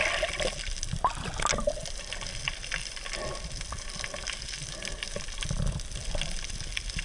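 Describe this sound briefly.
Sea water heard through a camera just below the surface.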